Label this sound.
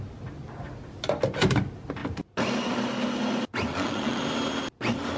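blender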